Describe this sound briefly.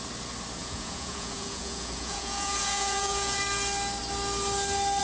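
CNC router running with its vacuum hold-down pump going steadily.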